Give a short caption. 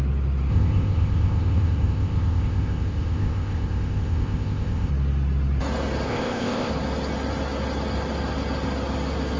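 Farm tractor's diesel engine running steadily at low revs, driving a loaded TMR mixer wagon as it unloads feed out of its side door, heard from inside the tractor cab.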